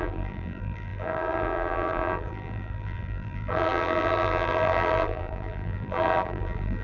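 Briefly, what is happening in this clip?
Approaching Coaster commuter train sounding its horn for the grade crossings: about nine chords, long and short.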